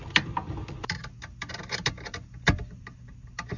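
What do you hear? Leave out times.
Hands and tools working wires into a metal electrical disconnect box: scattered clicks, taps and small rattles.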